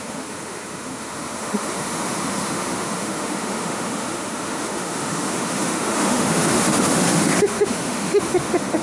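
Sea surf washing and breaking against rocks, swelling to a loud wave break about two thirds of the way through. Near the end, a quick run of short, sharp sounds.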